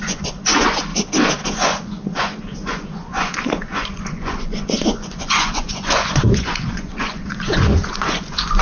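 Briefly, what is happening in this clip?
A chihuahua chewing and crunching on pieces of chicken: irregular crunches and clicks throughout, with a few louder crunches.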